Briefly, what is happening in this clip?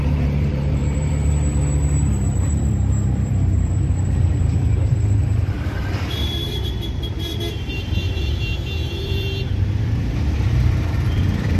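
Auto-rickshaw engine running steadily, heard from inside the open passenger cabin amid road traffic. Vehicle horns toot several times.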